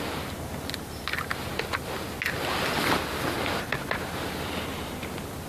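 Eggs being cracked on a plastic mixing bowl: a few short, sharp taps and cracks, with a close pair of taps about three and a half seconds in.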